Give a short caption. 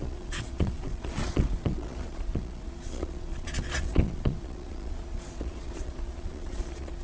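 Felt-tip marker writing digits in quick, short, irregular strokes, each stroke a brief scratch, over a steady low hum.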